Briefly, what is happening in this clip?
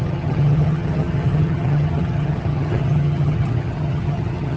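Engine and road noise heard inside a moving passenger van's cabin: a steady low drone that swells and eases with the van's speed.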